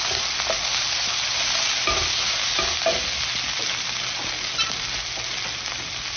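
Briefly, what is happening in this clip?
Chopped cabbage, onion and tomato sizzling in oil in a pan, with a wooden spoon stirring and scraping through them. The sizzle slowly dies down.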